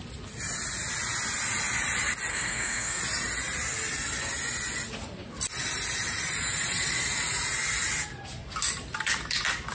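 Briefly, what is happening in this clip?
Aerosol spray-paint can with a clip-on trigger handle spraying primer in long continuous hissing passes.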